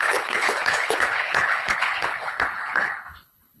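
Audience applause, a dense patter of many hands with one nearby clapper's claps standing out about three a second. It dies away about three and a half seconds in.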